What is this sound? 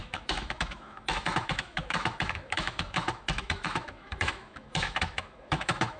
Sound effects > Objects / House appliances
Computer Keyboard Typing
Me typing on a computer keyboard. Recorded with Android mobile phone.
typing, keyboard, computer, type